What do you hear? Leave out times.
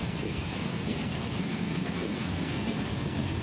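Passenger express coaches rolling past close by, wheels clattering steadily over the rail joints.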